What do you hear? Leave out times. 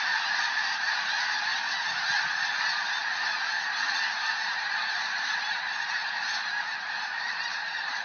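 A huge flock of snow geese calling in flight, a dense, steady mass of overlapping honks.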